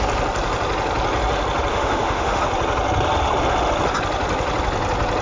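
Honda CG 160 Fan motorcycle's single-cylinder four-stroke engine running steadily at low speed on a dirt road. Two brief knocks come about three and four seconds in.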